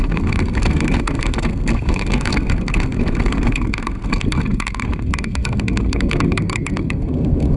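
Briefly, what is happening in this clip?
Mountain bike ridden over a gravel trail: knobbly tyres crunching on loose stones and the bike rattling over the rough surface, with steady wind rumble on the microphone.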